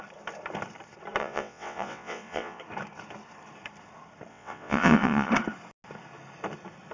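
Irregular knocks, clicks and scrapes from a sewer inspection camera and its push cable being pulled back out of the drain pipe, with a louder clatter about five seconds in. The sound cuts out for an instant just after.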